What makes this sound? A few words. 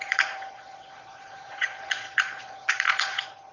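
makeup handling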